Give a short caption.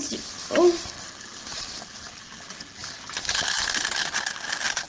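Handling noise of small plastic toy trains being moved by hand: rustling, crackling and sharp clicks.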